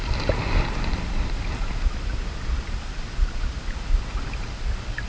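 Water sloshing around people wading in a shallow river, over a steady low rumble. A few sharp clicks come about a third of half a second in.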